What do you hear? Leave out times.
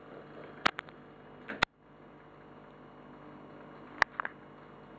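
Steady hum and hiss of aquarium equipment, the air pump running a sponge filter, broken by sharp clicks.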